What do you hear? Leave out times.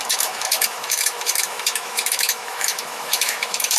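Hand tools working on a small engine: irregular metallic clicks, taps and clinks as a wrench and socket are fitted to bolts and knock against metal parts, with a faint steady hum underneath.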